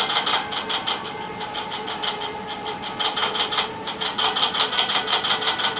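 Orange-wood stick tapping and scratching quickly against a plastic nail tip as it swirls colour gel through wet top gel: about seven small ticks a second, in two runs with a short pause about halfway through.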